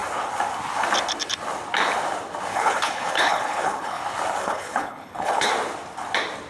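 Small plastic treat cups being shuffled on a hardwood floor, sliding and knocking down in several sharp clicks. Two short bursts of rapid high ticking from a camera's autofocus motor.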